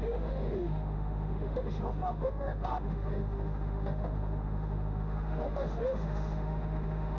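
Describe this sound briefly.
A moving road vehicle's engine and road noise make a steady low drone that holds level throughout.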